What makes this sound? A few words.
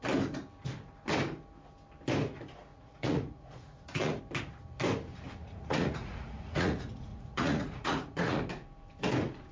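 knocks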